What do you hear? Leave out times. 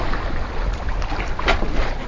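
Sea water rushing and splashing along the hull of a moving sailing yacht, with wind on the microphone.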